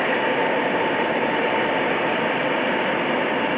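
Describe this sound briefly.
Freight train of tank wagons rolling past on the rails: a steady noise of wheels on track that slowly grows fainter as the train draws away.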